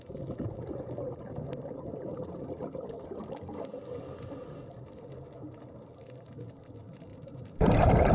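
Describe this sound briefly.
Underwater camera audio.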